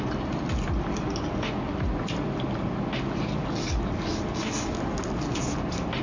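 Close-up eating sounds of saucy pork ribs eaten by hand: wet chewing, lip smacks and sucking, in many short clicks that grow busier past the middle.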